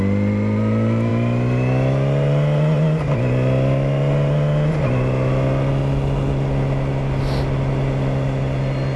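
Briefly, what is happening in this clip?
Sportbike engine pulling away under acceleration, its revs climbing.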